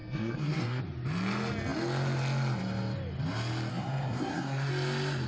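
Monster truck's big V8 engine revving hard. It gives several quick blips, then is held at high revs twice for about a second each, and drops away near the end as the truck is driven on its rear wheels.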